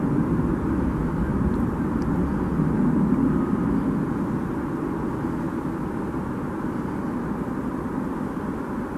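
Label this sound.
rumble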